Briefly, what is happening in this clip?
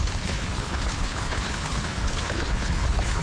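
Steady rain falling.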